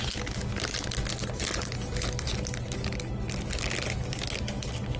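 Clear plastic bag crinkling and crackling irregularly as hands unwrap a dial caliper from it.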